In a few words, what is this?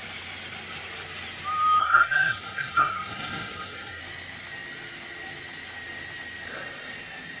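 whistle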